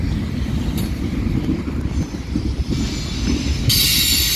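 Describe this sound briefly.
CSX freight train cars rolling past with a steady low rumble, their wheel flanges squealing in short high-pitched squeals again and again.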